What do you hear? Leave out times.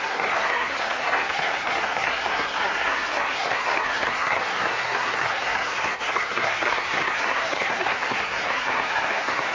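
Studio audience applauding steadily and at length: an entrance ovation for a talk-show guest.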